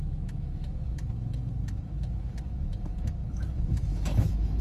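Car interior noise: the steady low rumble of engine and road heard from inside a moving car's cabin.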